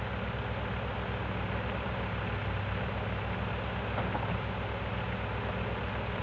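Caterpillar skid-steer loader's diesel engine idling with a steady, fast low throb, under the hiss of heavy rain.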